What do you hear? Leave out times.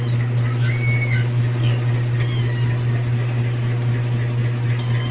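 About nine brief, high-pitched animal calls, scattered and irregular, each a quick gliding cry, over a steady low hum.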